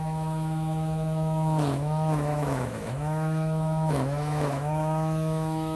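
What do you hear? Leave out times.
Battery-powered string trimmer running.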